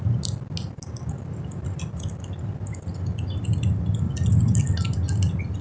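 A bird at a feeder pecking and cracking seed: irregular sharp clicks and taps over a steady low rumble.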